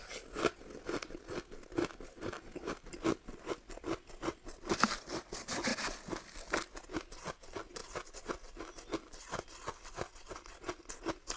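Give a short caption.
Soft white shaved ice being crunched and chewed, a dense crackle of many small crunches that goes on without a break.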